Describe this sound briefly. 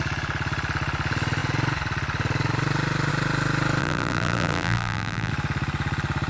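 Dirt bike engine revved in a string of short throttle blips.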